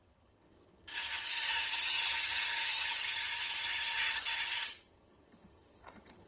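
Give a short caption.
Compressed-air blow gun blowing out the upper receiver and chamber of an AR-15 to clear solvent and debris.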